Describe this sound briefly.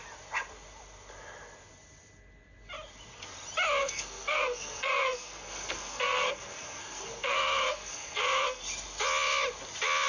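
Meerkats calling.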